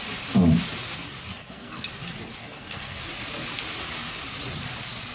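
Steady hiss of a hushed room full of reporters, with one short, loud voice sound falling in pitch from someone close by about half a second in, and a few faint camera-shutter clicks later on.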